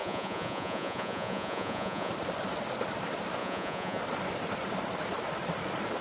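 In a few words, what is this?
stream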